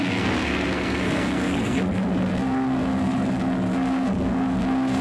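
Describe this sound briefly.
Recorded backing track for the mime playing a steady low drone held on two pitches.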